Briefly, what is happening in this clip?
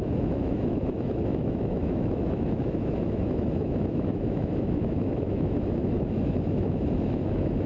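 BMW R1100GS boxer-twin engine running steadily at road speed, under a heavy rush of wind on the microphone.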